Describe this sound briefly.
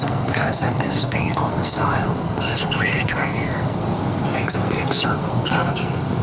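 A man whispering in short hushed phrases.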